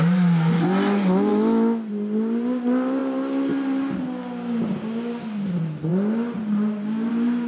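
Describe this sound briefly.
Honda Civic Type R rally car's engine driven hard on a tarmac rally stage. The revs rise, drop back and climb again many times through gear changes and lifts for corners.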